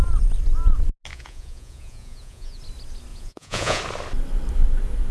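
A single blank shot fired to scare a black kite away from the runway, heard about three and a half seconds in as a short burst that dies away within a second. Wind rumbles on the microphone around it, with faint bird chirps, and the sound cuts out briefly twice.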